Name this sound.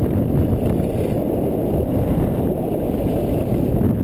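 wind noise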